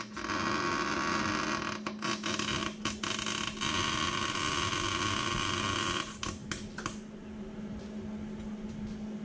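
Arc welder welding the rear differential's spider gears together to lock the axle (a welded 'Lincoln locker'): a loud steady hiss broken by several short stops and restarts, ending about six and a half seconds in, leaving a steady low hum.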